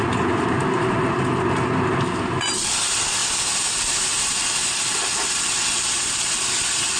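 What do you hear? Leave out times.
A tempering of dried red chillies and cumin seeds sizzles softly in hot oil in a kadai.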